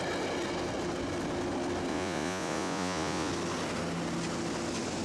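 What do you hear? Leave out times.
Metro-North push-pull train passing close by. The Shoreliner coaches' wheels click over rail joints at an even beat.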